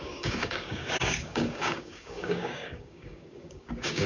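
Plastic fork and knife cutting through pancakes, giving a series of light clicks and scrapes against a plastic food tray, with a louder stretch of noise near the end.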